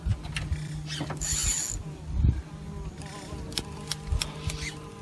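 Fishing reel being cranked under load as a large peacock bass is reeled in: a steady mechanical whir with scattered clicks, a brief hiss about one and a half seconds in and a low thump just after.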